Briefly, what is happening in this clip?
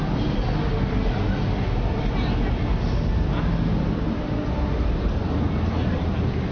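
Steady low rumble of an elevated metro train, a BTS Skytrain, running through the station, with a crowd's voices around it.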